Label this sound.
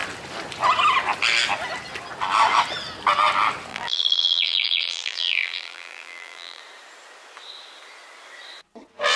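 goose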